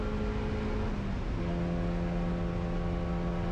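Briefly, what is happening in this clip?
Spec Miata race car's four-cylinder engine heard from inside its stripped cabin, running hard at high revs. Its pitch climbs slowly as it pulls through a gear.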